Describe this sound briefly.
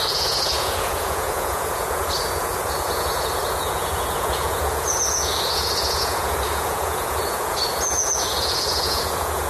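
Great spotted woodpecker giving short, sharp, high calls, about six of them at irregular intervals, over a steady background hiss.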